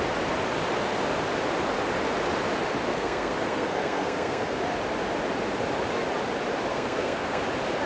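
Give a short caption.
Small wind-driven sea waves washing continuously onto a sandy beach, a steady, even rush of surf with no separate crashes standing out.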